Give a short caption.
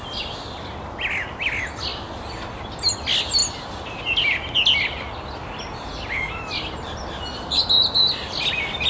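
Brown thrasher singing a long run of short, varied phrases of quick high notes, each phrase different from the last, with only brief pauses between them. A steady low rumble sits underneath.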